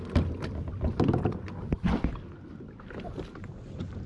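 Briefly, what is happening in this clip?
Plastic sit-on-top kayaks and paddles knocking and scraping as the boats are brought in through shallow water, with irregular hollow knocks, splashing and wading.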